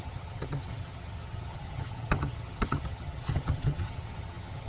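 Computer keyboard typing: scattered keystrokes, a few at a time, with a quicker cluster of heavier strokes about three and a half to four seconds in, over a steady low hum.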